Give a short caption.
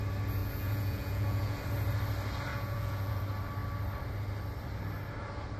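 BNSF diesel-electric freight locomotives, an ES44AC among them, running past and pulling away. Their engines make a steady low drone that fades gradually as they move off down the track.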